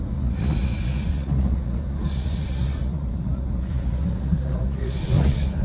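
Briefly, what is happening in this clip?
Class 115 diesel multiple unit's engines running with a steady low rumble, heard inside the driving cab.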